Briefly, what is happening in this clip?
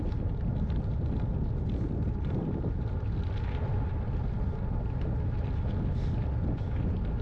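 Wind buffeting the microphone of a bicycle-mounted camera while riding, over a steady rumble of tyres on the road, with scattered faint ticks.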